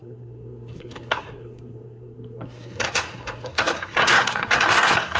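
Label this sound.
pretzels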